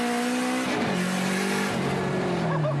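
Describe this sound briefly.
Turbocharged SR20DET four-cylinder engine in a Nissan S13 drift car, held at high revs during a drift. Its pitch holds steady.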